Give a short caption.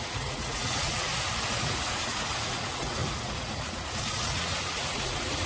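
Batter-coated jackfruit bulbs deep-frying in hot oil: a loud, steady sizzling and bubbling that starts suddenly as the first piece goes into the oil.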